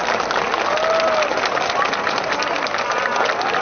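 Audience applauding with dense, steady clapping, with a few voices calling out over it.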